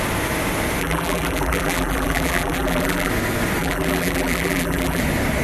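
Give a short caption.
Airport fire trucks running their engines and pumps hard while their roof water cannons spray, a loud steady rush of water jets over a low engine drone.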